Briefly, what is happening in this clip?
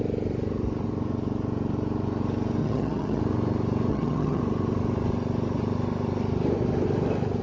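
Castle Garden ride-on lawn mower engine running steadily while the mower is driven along.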